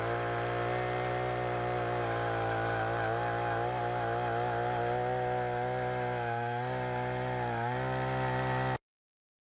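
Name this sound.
earth auger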